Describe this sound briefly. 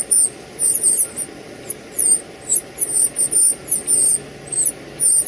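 Northern cardinal nestlings begging.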